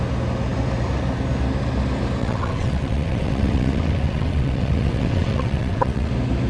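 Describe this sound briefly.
Diesel semi-truck engine running steadily at low revs, a deep even rumble with no change in pitch.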